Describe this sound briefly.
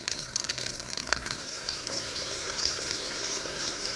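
Apple slices sizzling in hot fat in a frying pan, a steady hiss full of crackling pops.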